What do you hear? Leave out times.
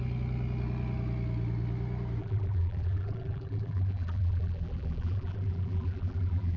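Off-road Jeep's engine working hard under load on a steep dirt hill climb, revving up and down.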